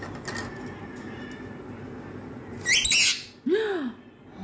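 Pet rose-ringed parakeets screeching in their cage. There is a loud, harsh screech about three seconds in and another near the end, with a lower call between them that rises and falls in pitch.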